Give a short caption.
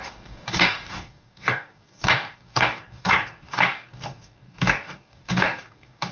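Kitchen knife slicing peeled onions on a wooden cutting board.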